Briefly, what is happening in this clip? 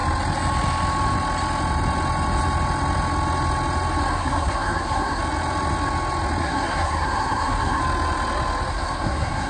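Ford tractor's diesel engine running steadily under load as it pulls a reversible plough through the soil.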